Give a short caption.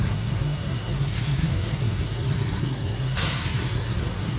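A steady low motor hum.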